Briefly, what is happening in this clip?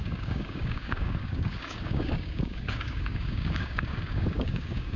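Mountain bike riding a dirt singletrack strewn with leaves: the tyres rolling over leaves and dirt, with frequent clicks and rattles from the bike, under a steady low rumble of wind on the camera's microphone.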